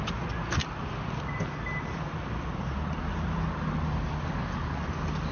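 Steady low rumble of motor vehicles, with a few sharp clicks, the loudest near the end.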